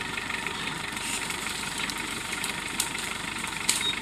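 Mitsubishi Pajero's engine running at low revs as the 4x4 crawls slowly over rocks, with two sharp knocks about three and four seconds in.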